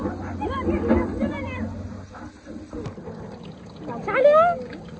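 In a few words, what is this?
voice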